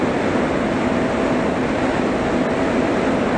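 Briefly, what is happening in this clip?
Steady rush of wind over an onboard camera on a small aircraft in flight, with the low, steady hum of its motor and propeller underneath and a higher tone that fades in and out.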